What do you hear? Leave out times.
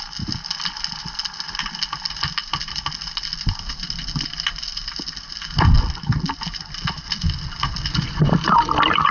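Underwater water sound on a spearfishing dive.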